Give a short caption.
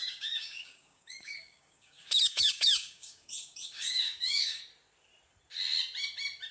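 Parrot calls.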